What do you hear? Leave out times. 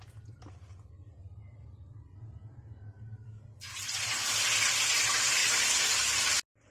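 Catfish and battered fritters deep-frying in hot oil in a steel wok: a steady sizzle with many scattered pops and crackles.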